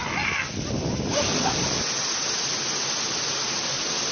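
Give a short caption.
Waterfall rushing steadily into a plunge pool.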